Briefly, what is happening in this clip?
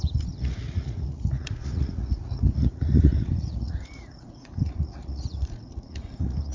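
Rumbling wind and handling noise on the microphone, with light knocks and rustling, as a leash clip is fastened onto a corgi's collar.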